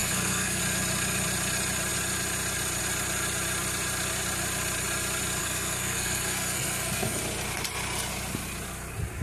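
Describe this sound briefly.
A 2000 Toyota Camry 2.2's four-cylinder engine idling steadily, with no fuel leaking at the newly fitted fuel filter.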